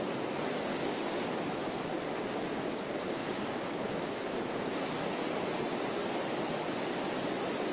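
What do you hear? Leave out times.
River rapids: whitewater rushing steadily over rocks, a constant even roar.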